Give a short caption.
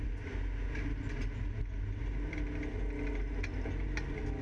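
Volvo 850 race car's five-cylinder engine at full throttle, heard from inside the stripped cabin: its note climbs in pitch several times and drops back at each gear change, over a steady low rumble.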